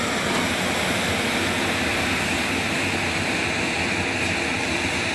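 A steady rushing, hissing noise with no distinct events.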